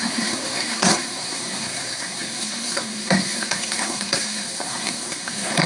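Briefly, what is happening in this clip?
Sparse, irregular sharp clicks and knocks.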